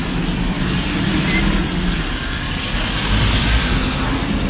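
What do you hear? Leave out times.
Road traffic passing.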